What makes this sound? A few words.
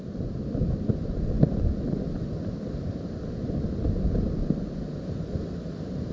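wind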